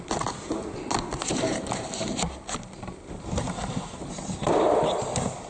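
Irregular sharp clicks and knocks of footsteps over a littered floor, with one louder crunching step about three-quarters of the way through.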